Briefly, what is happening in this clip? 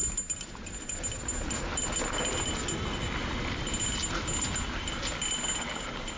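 Cannondale Scalpel full-suspension mountain bike descending a rough trail.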